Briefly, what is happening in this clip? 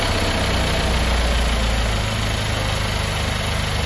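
Genesis G70's 2.0-litre turbocharged four-cylinder engine starting.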